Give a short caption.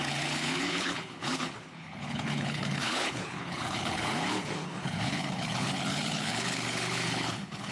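Monster truck's engine revving up and down again and again as the truck drives, the pitch climbing and falling with each throttle blip, with brief lulls where the throttle closes.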